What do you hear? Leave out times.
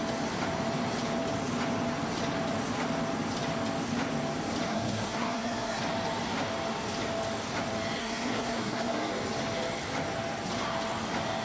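Automatic multi-colour container screen printer running: a steady dense clatter of fast mechanical clicks over constant noise, with a faint steady tone.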